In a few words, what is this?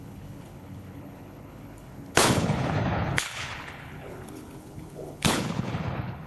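cannon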